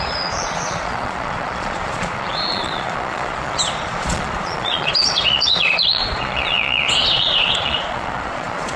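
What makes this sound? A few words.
bird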